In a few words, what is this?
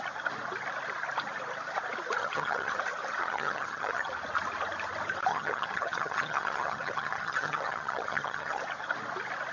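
stream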